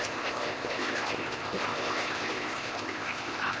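Steady rush of shallow river water running over rocks in a riffle, an even hiss with no pauses.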